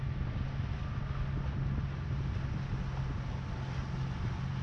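Outboard motor of a small aluminium boat running steadily at trolling speed, a constant low hum, with wind buffeting the microphone and water rushing past the hull.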